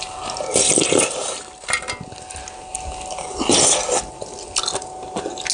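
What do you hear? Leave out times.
Close-up eating sounds of Neoguri instant ramen: wet chewing with many sharp mouth clicks, broken by several louder slurps of the thick noodles and broth. A faint steady hum runs underneath.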